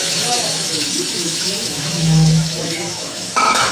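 Pork stock being poured from a bowl into a hot wok of pork pieces, splashing and sizzling steadily. A short, sharp knock comes near the end.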